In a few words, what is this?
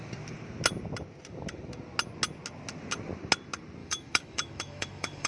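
pliers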